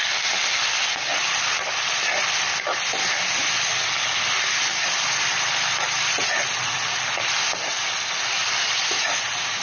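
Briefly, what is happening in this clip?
Raw chicken pieces sizzling in hot oil in a metal wok, with a steady frying hiss. A spatula stirs and knocks against the pan several times.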